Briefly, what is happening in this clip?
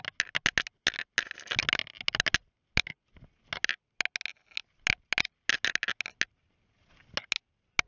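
Downhill mountain bike clattering over a rough, rocky dirt trail: a dense stream of sharp clicks and knocks with scraping tyre-on-dirt noise, coming in bursts broken by short quieter gaps.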